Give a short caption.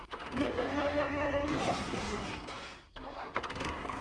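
Tractor engine running steadily with a low, even chug.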